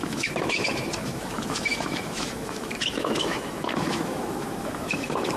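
Tennis point on a hard court: sharp racket-on-ball hits and players' footsteps with brief shoe squeaks, spaced irregularly through the rally.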